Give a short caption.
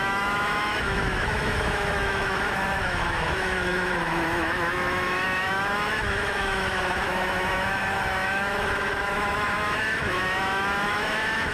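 Two-stroke racing kart engine heard onboard, revving up along the straights and dropping off into the corners.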